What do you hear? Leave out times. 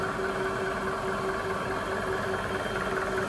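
High-speed label die-cutting and slitting machine running at speed, a steady mechanical hum with a constant mid-pitched tone.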